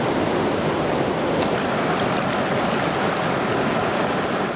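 River water rushing over rocks and through rapids: a steady, even rush of flowing water.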